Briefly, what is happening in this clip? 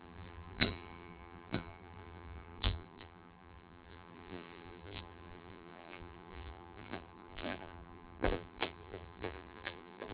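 Irregular clicks, clinks and knocks of small aluminium and copper heatsinks and clear acrylic parts being handled and set down on a wooden workbench.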